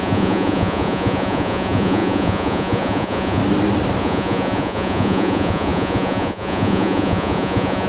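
Heavily amplified hiss of background noise with a faint, low, murmur-like sound repeating about every second and a half, presented as an EVP of a deep male voice saying "we used to play" played on a loop.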